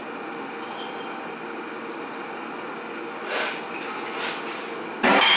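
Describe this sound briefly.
Steady low room hum with a few faint taps and clicks from handling the filling.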